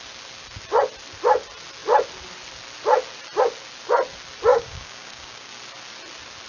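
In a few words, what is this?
dog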